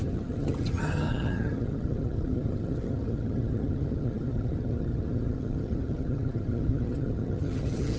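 Steady low rumble of a car's engine and cabin, heard from inside the car as it sits still or creeps along.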